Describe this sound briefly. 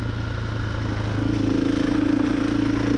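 KTM 500 EXC single-cylinder four-stroke dirt bike engine under way, its revs rising and falling repeatedly with the throttle and gear changes.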